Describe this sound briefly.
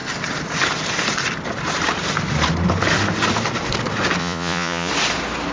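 Rustling and brushing of large plant leaves being handled and wiped by hand.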